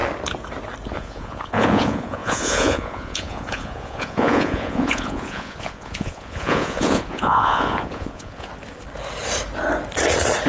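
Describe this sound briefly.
Close-miked eating with the hands: chewing and biting noises, with fingers mixing rice and curry on steel plates, in scattered short bursts.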